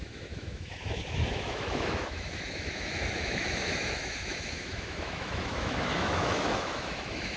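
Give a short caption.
Small sea waves breaking and washing up a sand beach.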